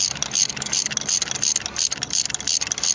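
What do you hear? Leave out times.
Ratchet wrench clicking quickly and steadily, driving a spark plug socket on an extension to unscrew the plug from cylinder one, the cylinder that is misfiring.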